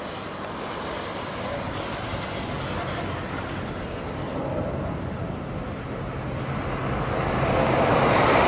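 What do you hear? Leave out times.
Jet engine noise from an Airbus A320-family airliner climbing out after takeoff.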